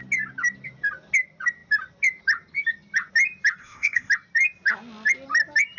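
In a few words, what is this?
bulbul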